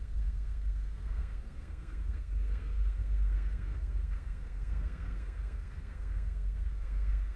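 Wind buffeting a GoPro's microphone on a moving chairlift: a steady low rumble that swells and eases, with a faint hiss above it.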